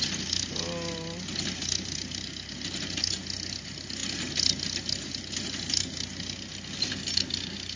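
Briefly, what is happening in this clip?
Kubota L5018 tractor's diesel engine running steadily while pulling a Jones square baler, with frequent sharp knocks and rattles from the baler at work.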